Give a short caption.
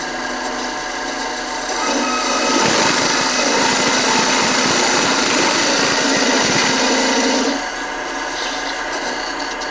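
Wood lathe running, with a hand-held turning tool cutting into a spinning wooden rolling-pin blank as sizing cuts are taken down to marked diameters.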